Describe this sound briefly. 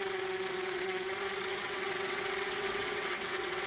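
Quadcopter's brushless Sunnysky 2300KV motors spinning 5x4 propellers, a loud steady whine picked up by the drone's own onboard camera.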